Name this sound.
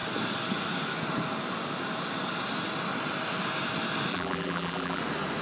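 jet engine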